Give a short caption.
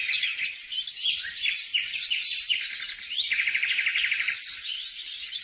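Several songbirds singing at once: a steady chorus of overlapping chirps, fast trills and short whistled notes, with brief lulls between phrases.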